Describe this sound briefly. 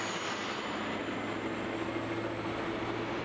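DB Class 218 diesel-hydraulic locomotive pulling away with a passenger train, its diesel working hard under load, with a high whine that rises steadily in pitch as it gathers speed.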